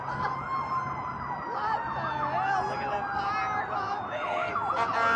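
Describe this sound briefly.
Emergency sirens sounding together from the freeway below, a fast warbling yelp over a slower falling wail.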